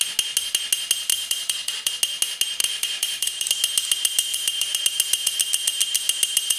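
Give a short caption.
Small hammer striking a steel rivet end over its washer in quick, even blows, peening the rivet over on a wooden buggy-wheel felloe, each blow ringing metallically.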